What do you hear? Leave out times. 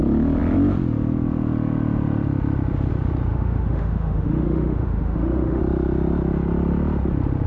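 Motocross motorcycle engines running at speed, their pitch rising and falling as they rev.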